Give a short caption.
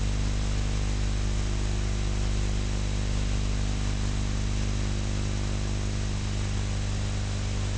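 Steady hiss with a low, even hum under it and no other sound: only the noise floor of the recording.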